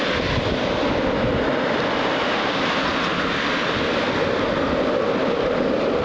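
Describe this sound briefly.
Longboard wheels rolling fast on asphalt, a steady roll noise.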